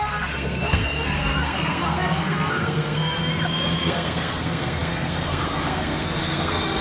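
Film sound mix from inside a moving car: a steady engine drone under agitated, panicked voices, with a thin high tone rising slowly in pitch throughout. Everything cuts off abruptly at the end.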